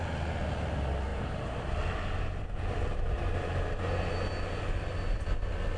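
Diesel engine of a 2013 Peterbilt 4x4 service truck running hard under full load as it drags a pulling sled, a loud, steady, deep rumble that gets louder about two seconds in.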